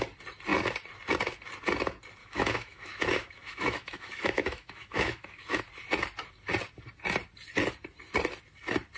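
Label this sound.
ice chewing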